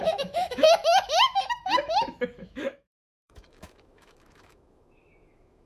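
A young child's hearty belly laughter: a string of rising, breathy laugh bursts for about three seconds that then stops. A few faint clicks follow about a second later.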